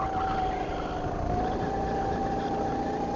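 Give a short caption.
Racing kart's engine heard from on board at full throttle.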